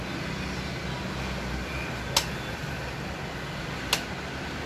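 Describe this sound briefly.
Steady low hum and hiss of room background noise.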